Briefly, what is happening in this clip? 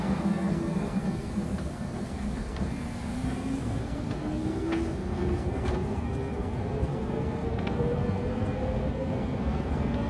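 JR 115 series electric multiple unit heard from inside a motor car.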